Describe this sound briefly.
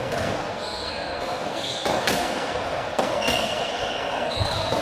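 Racketball rally on a squash court: the ball is struck by rackets and hits the walls and floor in a string of sharp cracks, while shoes give short squeaks on the wooden floor.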